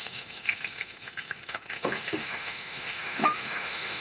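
Raw pulao rice sizzling as it fries in hot oil in a metal pot, a steady hiss, with a wooden spoon scraping and stirring through the grains in short clicks, most of them in the first two seconds.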